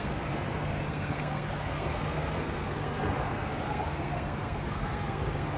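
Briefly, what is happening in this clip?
Water splashing from small fountain jets bubbling up in a shallow indoor pool: a steady rushing hiss.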